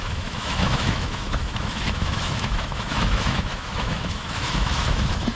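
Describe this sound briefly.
Gale-force wind buffeting the tent, with a heavy low rumble of wind on the microphone and crackling as the fabric is shaken.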